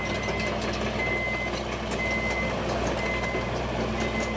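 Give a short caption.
John Deere 160D LC excavator tracking across gravel: its diesel engine running steadily under travel while the travel alarm beeps at a regular pace, with steel track links clicking over the stones.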